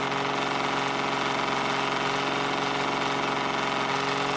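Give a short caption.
Straight-piped Detroit Diesel 6-71 two-stroke diesel in a vintage Crown Coach school bus, heard at its exhaust pipe.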